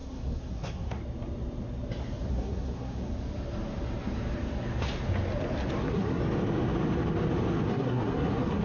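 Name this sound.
shirt press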